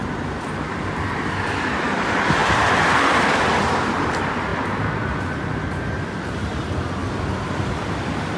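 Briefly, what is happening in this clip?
Street traffic noise along a wide city road.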